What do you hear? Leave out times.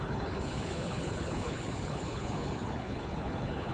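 Steady, noisy din of a railway station platform beside standing electric local trains.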